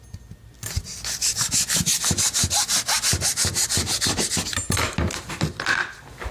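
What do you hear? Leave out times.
Kitchen knife sawing back and forth through a layer of grapes held between two plastic lids, the blade rasping against the lid rims.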